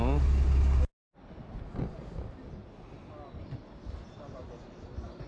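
A bus engine idling with a loud, steady low hum that cuts off abruptly about half a second in. A much quieter outdoor background follows, with only faint scattered sounds.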